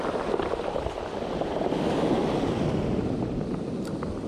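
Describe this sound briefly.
Sea waves breaking and washing up a pebble beach.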